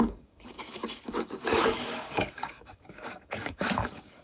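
A cardboard mailer box being opened by hand. There is a sharp knock just after the start, then scraping and rustling as the cardboard tab and lid are pulled open, with a few clicks along the way.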